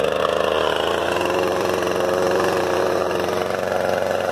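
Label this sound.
chainsaw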